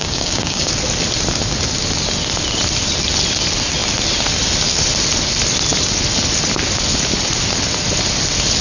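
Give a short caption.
Food sizzling in a frying pan set on an open campfire, with sharp pops and crackles throughout.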